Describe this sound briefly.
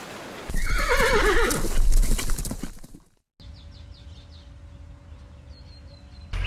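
A horse whinnying.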